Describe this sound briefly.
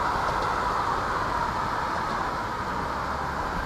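Road noise heard inside a moving car: a steady rumble and hiss of tyres and engine.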